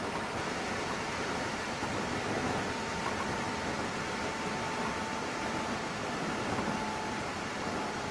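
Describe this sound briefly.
Keikyu 600 series electric train running, heard from inside the passenger car: a steady rumble of wheels on rail.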